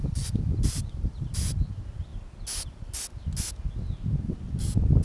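Aerosol spray-paint can giving a series of short spritzes, about ten brief hisses at uneven intervals, over low wind rumble on the microphone.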